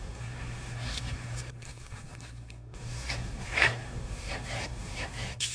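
Hands handling and scraping soft sweet-bread dough on a floured wooden board: a run of short rubbing and scraping sounds, the loudest scrape about three and a half seconds in, over a steady low hum.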